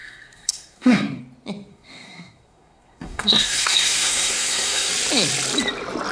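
A few small clicks and squeaks, then a tap is turned on and water gushes from it into a bath for a few seconds before it is shut off.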